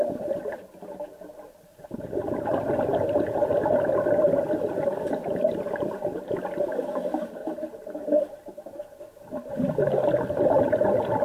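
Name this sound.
scuba bubbles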